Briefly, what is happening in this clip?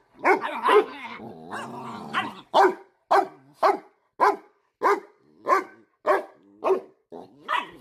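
Two Cane Corsos, a mother and her puppy, growling as they wrestle.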